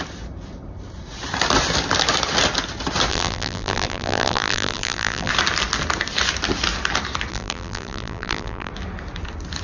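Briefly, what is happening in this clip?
Kraft paper bag rustling and crinkling as it is handled and folded by hand, in several bursts with a few sharp taps between them.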